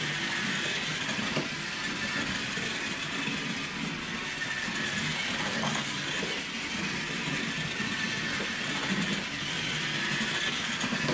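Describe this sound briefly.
Slot-car monster truck running around a slotted track: a steady high electric-motor whine with the rattle and clicking of the truck's guide and pickups in the slot and copper rails.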